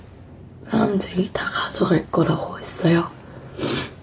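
A girl speaking quietly, close to a whisper: only low speech, no other sound.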